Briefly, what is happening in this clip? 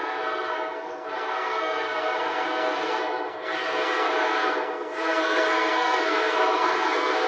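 Nathan K5LA five-chime air horn on an Amtrak P42 locomotive sounding a long warning at trespassers on the track.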